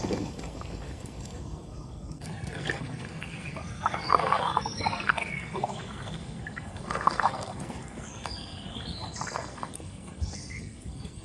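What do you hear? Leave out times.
Kayak paddle dipping into calm water, with small splashes and water trickling off the blades at irregular intervals. Brief bird chirps come through now and then.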